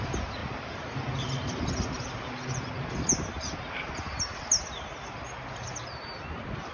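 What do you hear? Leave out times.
Small birds chirping busily, many short quick high chirps, over a low rumble of engines with a faint steady hum that comes and goes.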